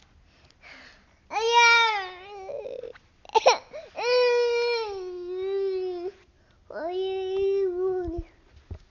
Sound effects > Human sounds and actions
Recording of 1 year old sad and happy